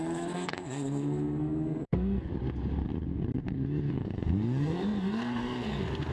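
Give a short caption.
Rally cars on a gravel stage, their engines revving hard and dropping back with each gear change and lift, in three separate passes joined by abrupt cuts. The first car is a Ford Fiesta, and the last is a Mitsubishi Lancer Evolution.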